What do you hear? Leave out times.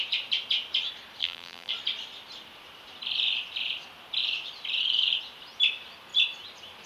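Dawn chorus of songbirds.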